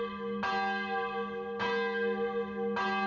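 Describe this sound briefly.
A single church bell rung in full swing (a distesa) by its wheel and chain drive.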